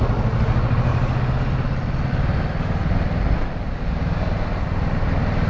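Kawasaki Versys 650 parallel-twin engine running as the motorcycle rides at low speed through traffic, a steady engine note that wavers a little after a couple of seconds.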